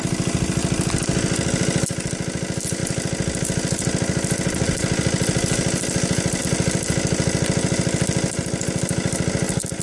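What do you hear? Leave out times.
A small engine running steadily at a constant speed, with a few brief clicks over it.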